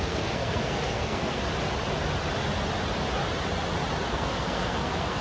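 Steady rush of cascading mountain-stream water, the Gutach above the Triberg falls: an even, unbroken hiss of water.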